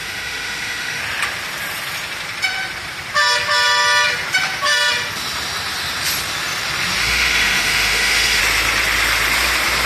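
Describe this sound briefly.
Street traffic with vehicle horns.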